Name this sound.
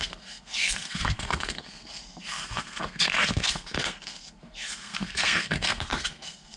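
book pages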